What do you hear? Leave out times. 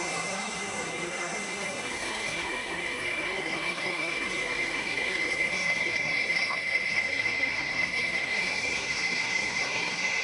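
Boeing 787-8's General Electric GEnx turbofan engines at takeoff thrust as the airliner climbs away: a loud, steady jet roar with a high whine held through it.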